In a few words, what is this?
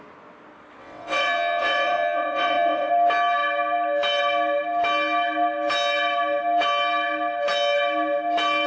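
church bell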